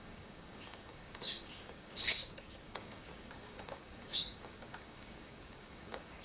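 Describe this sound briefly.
Small green pet parrot giving three short, high chirps.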